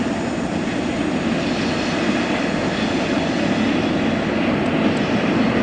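Distant train crossing a viaduct across the valley: a steady rumble that slowly grows louder.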